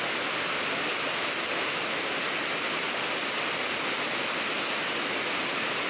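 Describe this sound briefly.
Swift mountain river rushing over rocks and rapids: a loud, steady rush of water.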